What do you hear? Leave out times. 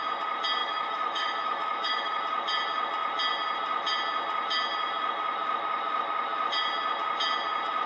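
Model F40PH diesel locomotive's onboard sound system idling steadily with a diesel engine hum while the model stands still.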